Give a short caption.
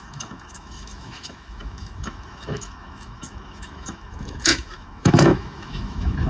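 Tin snips cutting sheet lead, with sharp clicks from the snips' jaws and scattered knocks and rattles as the lead sheet is handled.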